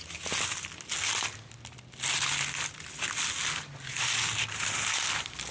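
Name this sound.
footsteps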